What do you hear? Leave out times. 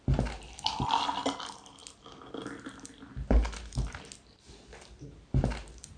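Hard-soled leather dress shoes stepping on a wooden parquet floor.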